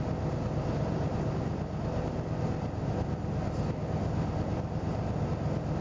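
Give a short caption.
Diesel engine of a 1999 Hino Blue Ribbon (KC-HT2MMCA) city bus idling steadily while the bus stands still, heard from inside the passenger cabin as a constant low hum.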